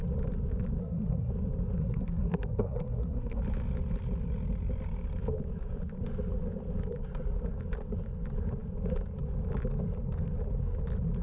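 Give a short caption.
Cyclocross bike ridden over rough off-road ground: a loud, steady rumble of wind on the microphone and tyres, with many small knocks and rattles from the bike.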